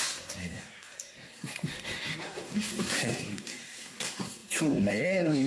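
People talking, loudest from near the end, with a few brief crinkles and scrapes of aluminium foil as a knife cuts into a whole roast rabbit.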